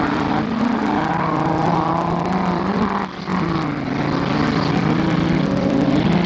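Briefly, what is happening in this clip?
Racing car engines on a dirt autocross course, running hard with the pitch stepping up and down as they accelerate and lift.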